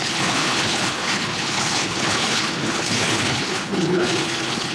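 Press-room background murmur with scattered camera shutter clicks; one sharp click about two and a half seconds in.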